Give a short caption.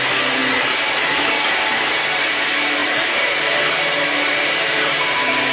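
Electric hand mixer running steadily at medium speed, its beaters whipping whole eggs and sugar into a pale foam for a genoise sponge.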